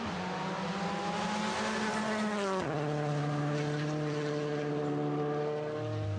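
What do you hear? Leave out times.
Rally cars driven hard on a special stage: engine note climbing under acceleration and dropping sharply at each gear change or lift, again and again.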